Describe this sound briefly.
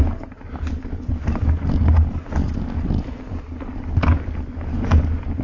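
Mountain bike rolling along a root-strewn dirt trail: a steady low rumble of tyres and wind on the microphone, broken by sharp knocks and rattles, about eight of them, as the bike hits roots and rocks.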